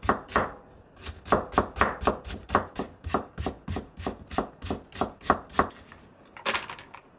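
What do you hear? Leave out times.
Chef's knife julienning a carrot on a wooden cutting board, quick steady strokes of the blade on the board.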